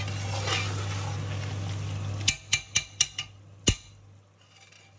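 A metal spoon stirs and scrapes a thick curry in an aluminium pressure-cooker pot over a steady low hum, which stops about two and a half seconds in. Then come a quick run of sharp metal clinks and one louder knock as the spoon is tapped against the pot and set on its rim.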